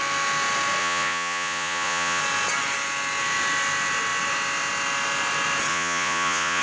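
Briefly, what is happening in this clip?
Multi-blade rip saw running and cutting timber: a loud, steady whine of the blades through the wood.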